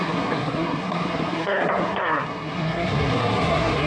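1977 Datsun 280Z's inline-six engine running, its revs rising about three seconds in. Two short, loud sounds come just before the midpoint.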